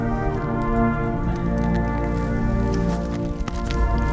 Rathaus, Isny im Allgäu, Weihnachtsblasen
Weihnachtsblasen 2009. Wie im Bilderbuch: Es lag Schnee, und eine recht große Menge Menschen versammelte sich unter dem Rathausbalkon, auf dem eine ca. zehn Mitglieder starke Blaskapelle Weihnachtslieder spielte. Trotz der eisigen Temperaturen bekamen die Musiker einen ganz ordentlichen Sound hin, die Arrangements waren wirklich sehr nett. Manche der anwesenden Zuhörer sangen auch mit – sehr feierlich ...
Baden-Württemberg, Deutschland, European Union, 24 December 2009